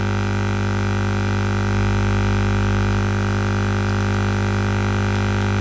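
Steady electrical hum in the recording, a low drone with fainter steady tones above it, unchanging throughout.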